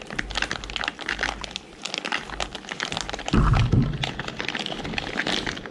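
Foil-lined Mountain House freeze-dried meal pouch crinkling as its zip top is pressed shut after boiling water has been poured in to rehydrate the beef stew, with a dull thump about three and a half seconds in.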